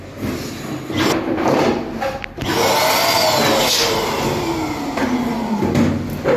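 Latex balloons rubbing and squeaking against each other as they are pushed into a balloon arch, with a long squeal falling in pitch from about two and a half to five and a half seconds in, amid knocks and rustling of handling.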